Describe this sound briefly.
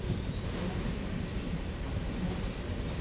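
Freight train of autorack cars rolling past: a steady rumble of steel wheels on rail.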